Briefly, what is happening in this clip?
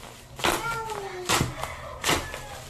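Bubble wrap and packing tape being worked loose from a parcel by hand.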